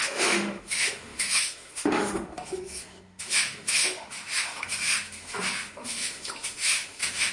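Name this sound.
scrub brush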